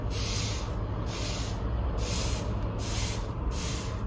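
Handheld plant mister spray bottle squeezed over and over, giving a string of short hissing sprays of fine mist, about one a second.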